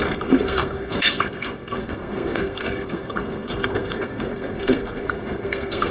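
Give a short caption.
Potato chips crunching as they are chewed close to the mouth, in many short irregular crackles, with chips rustling on a steel plate as they are picked up. A faint steady hum runs underneath.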